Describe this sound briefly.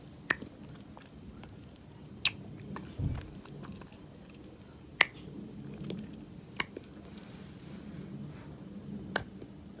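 Mouth sounds of eating a Warheads sour hard candy.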